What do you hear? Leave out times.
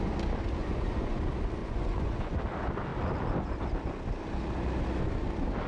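On-board sound of a go-kart lapping at racing speed: steady low rumble and wind noise on the camera microphone over the kart's running noise. Faint tones drift up and down in pitch as it speeds up and slows for the corners.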